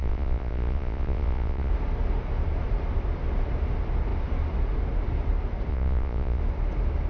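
Scania semi-truck driving at road speed, heard from inside the cab: a steady low rumble of engine and road noise.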